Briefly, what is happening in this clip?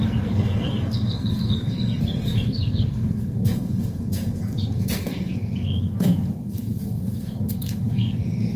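Metal mesh wastebasket clinking and knocking against a toy garbage truck's lifting arm as it is raised, tipped and lowered.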